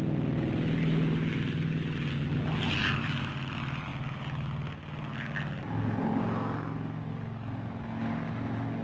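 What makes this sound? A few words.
airplane engine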